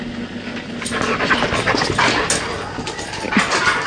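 A dog panting in quick breaths close by, louder from about a second in.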